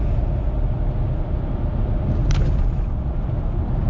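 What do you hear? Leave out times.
Steady road and tyre noise with engine hum from a car cruising on the interstate, heard from inside the car.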